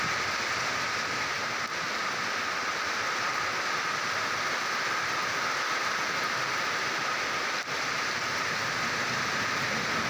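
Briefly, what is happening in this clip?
Heavy rain falling steadily, a dense even hiss.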